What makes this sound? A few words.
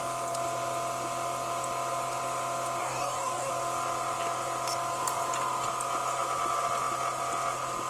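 electric blower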